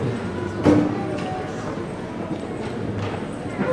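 Low murmur of voices chatting in a large hall, with a few scattered sharp knocks; the loudest knock comes about a second in.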